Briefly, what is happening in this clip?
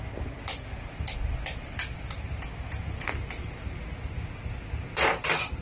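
A metal spoon tapping an egg's shell about a dozen times, unevenly, to crack it open.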